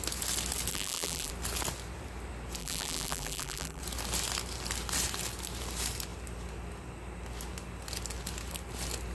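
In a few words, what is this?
plastic wrap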